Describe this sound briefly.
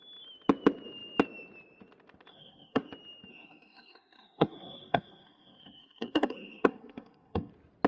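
Fireworks display.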